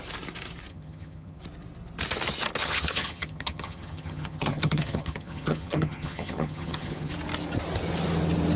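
Rustling and crackling of paper and phone being handled inside a car, with a few sharp knocks, starting about two seconds in. Near the end the car's engine hum builds steadily.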